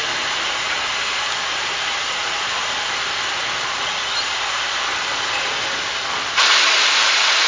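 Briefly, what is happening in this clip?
BR Standard Class 4 4-6-0 steam locomotive 75078 approaching slowly, a steady hiss of steam with no exhaust beats.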